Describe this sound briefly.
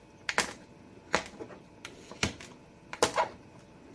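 Irregular clicks, taps and short scrapes of laser-cut plates being handled, with small pieces pushed out of them and the plates set down on a wooden workbench. A few longer scrapes come along the way.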